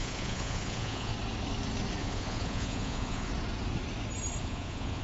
Sound effects > Vehicles
A bus stopping by in Tampere, Finland. Recorded with OnePlus Nord 4.
bus, transportation, vehicle